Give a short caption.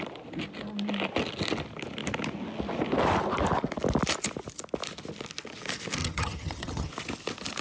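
Plastic mailing packaging being crinkled and torn open by hand.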